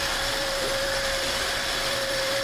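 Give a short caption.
Hoover Streamline FH46000 wet-dry floor cleaner running steadily, a constant motor whine over suction noise.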